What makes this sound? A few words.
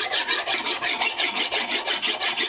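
hand file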